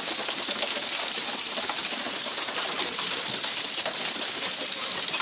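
Steady, loud hiss of the boat's water-spray jets striking the sea surface, with the splash and rush of water alongside the hull.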